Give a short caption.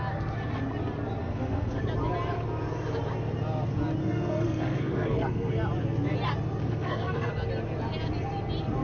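Indistinct talk from several people around, over a steady low hum.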